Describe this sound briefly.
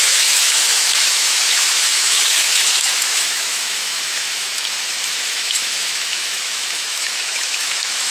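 Sea water splashing and rushing against a kayak's hull in choppy water.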